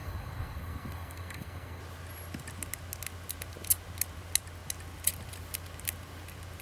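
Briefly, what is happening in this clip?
Newborn Bengal kittens nursing at their mother.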